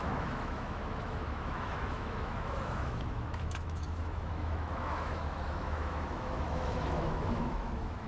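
Steady road noise of freeway traffic going past close by, with slow swells as vehicles pass and a few light clicks about three seconds in.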